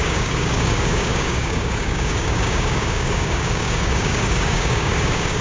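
Steady rumble and rushing noise inside the cab of a Dodge pickup truck driving through deep floodwater.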